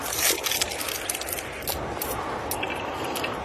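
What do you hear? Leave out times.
Food-preparation sounds: scattered taps, clicks and scrapes of a knife and a wooden spoon against a wooden board and bowl, over a steady background hiss.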